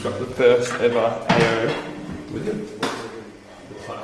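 Indistinct voices talking, with a few sharp knocks and clinks of metal scooter parts being handled on shelves.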